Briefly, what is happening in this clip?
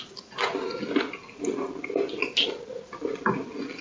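People eating fufu and meat in peanut palmnut soup with their hands: a steady run of short wet chewing smacks and clicks, with fingers squishing the fufu in the soup.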